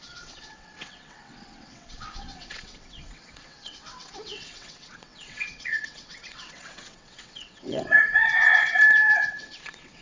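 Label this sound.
rooster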